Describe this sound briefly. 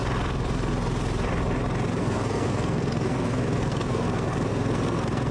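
A small motorboat's engine running loud and steady at speed, with water rushing along the hull.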